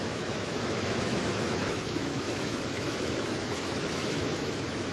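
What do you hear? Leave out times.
Steady, even background noise of an indoor diving-pool hall, with no distinct sounds standing out.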